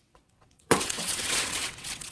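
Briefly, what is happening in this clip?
Thin clear plastic bag crinkling and rustling as a hair dryer is pulled out of it. It comes in two bouts.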